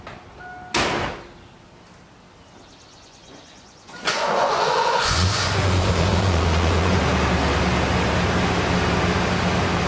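1988 Ford Mustang GT's 5.0-liter (302) V8 cranked by the starter for about a second, catching, and settling into a steady idle through the exhaust. Before the start there are two short beeps and a single loud thump about half a second in.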